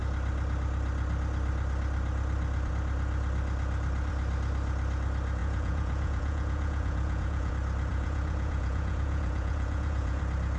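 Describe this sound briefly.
SkyTrak 10054 telehandler's diesel engine running at a steady idle.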